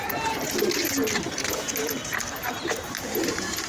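Domestic pigeons cooing faintly, with a few light clicks and taps.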